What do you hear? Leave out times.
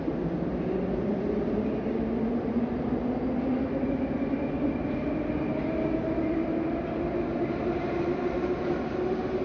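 An 81-717-series metro train pulling out of the station and accelerating: a steady rumble.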